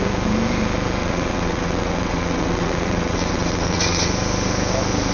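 Steady machine hum and hiss under a constant high-pitched whine, with a brief faint hiss between about three and three and a half seconds in.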